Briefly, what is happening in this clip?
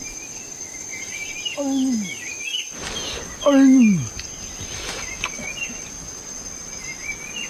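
Tropical forest ambience: a steady high-pitched insect drone.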